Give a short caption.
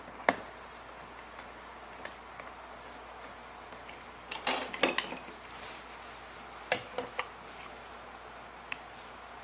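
Irregular clicks, taps and light scrapes of a steel combination square and a marking knife being set against and moved along clamped pine bars while knife lines are marked out.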